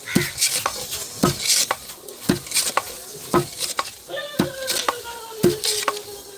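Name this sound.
pestle and mortar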